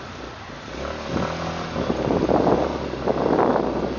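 Yamaha XT250's air-cooled single-cylinder four-stroke engine running at low revs, growing louder after about a second.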